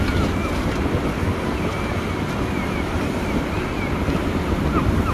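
Wind buffeting the microphone over a steady low rumble of sea and ship, with faint short chirps now and then.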